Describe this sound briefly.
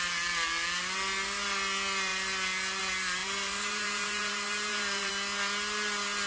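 Worx WX739 MakerX brushless rotary tool running at minimum speed with a small bit pressed against a metal ring, scouring off burnt tarnish.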